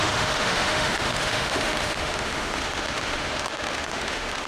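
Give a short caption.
Boeing 747 freighter's four jet engines at takeoff power, heard through heavy rain.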